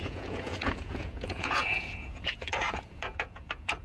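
Sharp metal clicks and a short scrape from a screwdriver and hands working at a car radio's steel mounting bracket and its Phillips screws. The clicks come quickly near the end.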